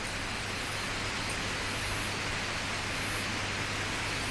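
Steady hiss of night-time outdoor ambience, with a faint, very high-pitched chirp repeating about once a second.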